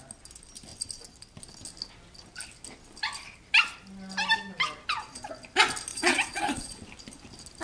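Yorkshire terrier making short yips and whines while play-wrestling with a cat, in a string of brief sounds that come thickest and loudest about three-quarters of the way through.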